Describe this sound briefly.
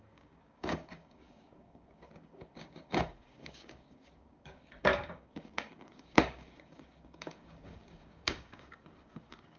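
A plastic-wrapped cardboard box being handled and turned over on a table, with scattered sharp clicks and knocks and soft plastic rustling between them.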